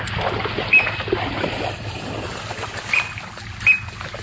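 Four short, high whistle notes, the first about a second in, over a soft steady rustle of dry flooded corn stalks.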